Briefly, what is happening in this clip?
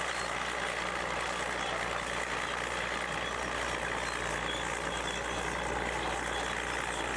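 Crawler tractor's diesel engine running steadily under load while pulling a multi-furrow plough.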